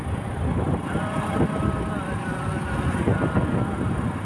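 Wind buffeting the microphone over the steady road and engine noise of a vehicle travelling at speed on a highway.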